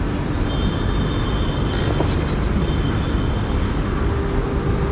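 Steady low rumble and hiss of background noise, with one sharp click a little under halfway through.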